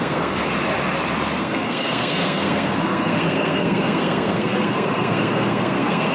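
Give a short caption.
Fire engines running at the scene of a vehicle fire.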